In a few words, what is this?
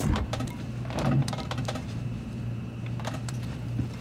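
refrigerator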